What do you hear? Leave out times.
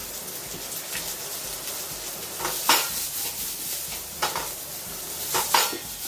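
Vegetables sizzling in oil in a hot stainless-steel kadhai (wok) as they are tossed and stir-fried over a gas flame. A handful of sharp metal clanks from the pan come through over the steady sizzle.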